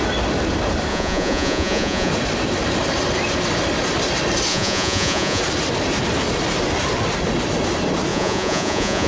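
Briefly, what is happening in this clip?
Freight train of covered hopper cars rolling past at close range: steady rumble and clatter of steel wheels on the rails, clicking over the rail joints.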